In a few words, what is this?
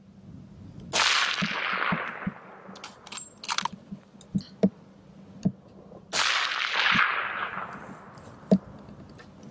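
rifle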